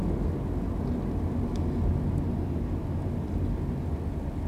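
Car driving along a road: a steady low rumble of engine and tyre noise heard from inside the car.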